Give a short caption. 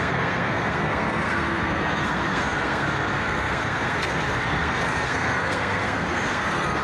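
Steady hum of distant city road traffic, with a brief knock late on.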